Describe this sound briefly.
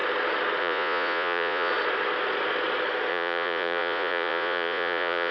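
Harbor Freight angle grinder running steadily with an abrasive disc pressed against the edge of an aluminum wheel rim, sanding out gouges. A constant motor tone runs under the hiss of the disc on the metal.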